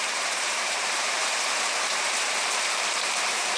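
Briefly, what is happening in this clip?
Heavy rain pouring steadily, slowly growing louder. A single sharp click late on.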